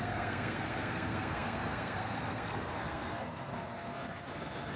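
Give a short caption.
City street traffic noise: a steady rumble of passing cars and other road vehicles.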